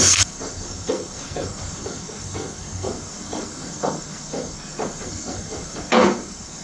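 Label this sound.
power drill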